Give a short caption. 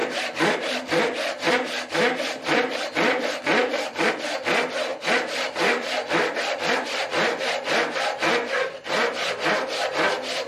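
Japanese pull saw cutting through a softwood board in a steady, quick rhythm of back-and-forth strokes.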